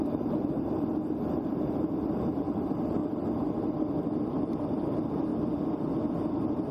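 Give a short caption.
Jet airliner cabin noise in flight: a steady drone of engines and rushing air heard from a window seat, strongest in the low-middle range.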